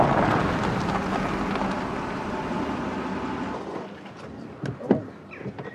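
A car driving slowly up and pulling in, its engine and tyres making a steady noise that fades out about three and a half seconds in; a few faint clicks follow.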